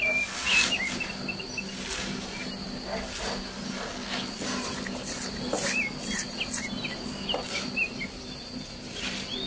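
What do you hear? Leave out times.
Birds chirping over a steady high-pitched insect drone and a low steady hum, with scattered clicks and knocks.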